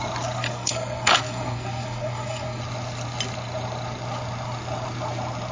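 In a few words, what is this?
clicks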